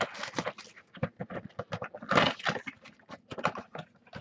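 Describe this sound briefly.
Wrapping and packs of football trading cards being torn open and crinkled, with the cards and a plastic card holder handled.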